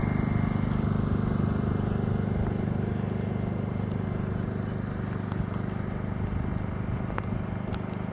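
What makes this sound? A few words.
engine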